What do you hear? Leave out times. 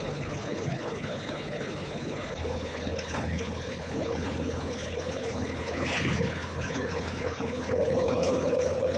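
Isuzu Bison light truck's diesel engine running under way, heard inside the cab, with a steady whine and cab rattles.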